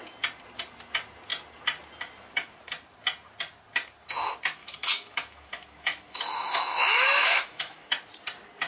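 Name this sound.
ticking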